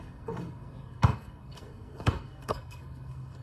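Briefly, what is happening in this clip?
A basketball coming off a shot and bouncing on asphalt: about six sharp thuds at uneven intervals.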